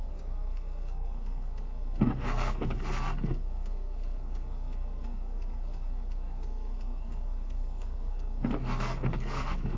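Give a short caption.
Low engine and road rumble inside a car cabin, easing as the car slows to a stop.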